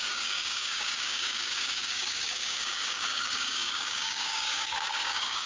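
Two battery-powered Crush Gear toy battle cars running in a plastic arena: a steady high whir of their small electric motors and gearboxes, with a few sharp clacks near the end as they collide with each other and the arena wall.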